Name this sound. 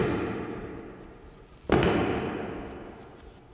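impact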